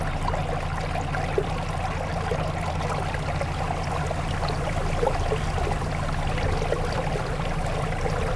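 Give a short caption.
Water trickling and lapping steadily, with a low, steady rumble underneath.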